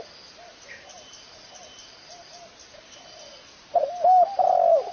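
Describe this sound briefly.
Spotted dove (tekukur) cooing, a lure call for attracting spotted doves.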